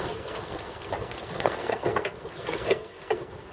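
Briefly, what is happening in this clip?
Heavy diesel machinery working: a Cat 980H wheel loader's C15 engine runs steadily under load.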